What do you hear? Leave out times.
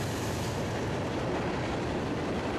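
A Norfolk Southern freight train passing.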